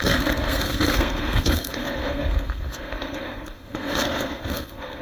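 Footsteps crunching and scraping on loose rocky ground during a steep uphill hike, uneven in rhythm, with one sharp knock about one and a half seconds in. The crunching grows quieter in the second half.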